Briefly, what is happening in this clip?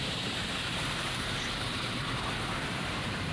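Steady rushing hiss of floodwater pouring into a culvert inlet as the debris blocking it is cleared.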